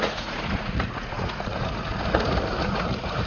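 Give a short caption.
Santa Cruz Nomad full-suspension mountain bike ridden down dirt singletrack: tyres rumbling over the trail, with frequent clicks and rattles from the bike over bumps, and wind buffeting the microphone.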